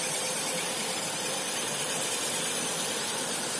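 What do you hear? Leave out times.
Fully automatic paper and foil lamination machine running: a loud, steady mechanical noise from its motors and rollers.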